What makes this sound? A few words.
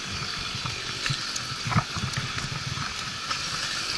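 chainsaw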